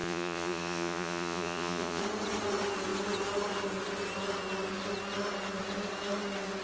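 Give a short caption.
Electric motors and propellers of the Levitator 6, a home-built spinning-wing electric aircraft, in flight: a steady buzzing hum with a high tone that wavers up and down in a regular rhythm.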